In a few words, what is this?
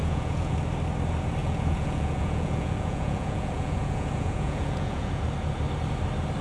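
bus engine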